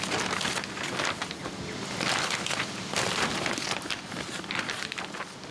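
Wrapping paper rustling and crinkling as a present is wrapped by hand, in a run of crackling bursts, loudest about two and three seconds in.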